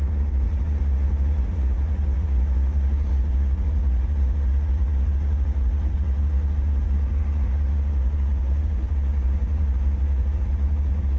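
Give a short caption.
Semi-truck's diesel engine running steadily, a deep drone heard from inside the cab.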